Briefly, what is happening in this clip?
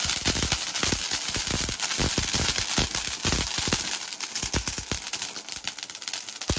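Multi-colour Diwali firework going off.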